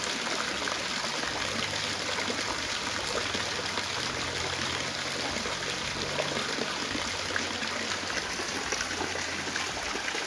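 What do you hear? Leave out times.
Heavy rain falling steadily.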